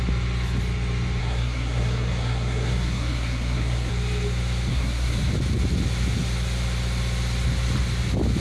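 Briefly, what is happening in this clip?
Skid steer loader engine running steadily.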